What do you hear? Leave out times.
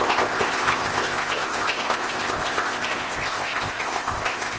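Applause.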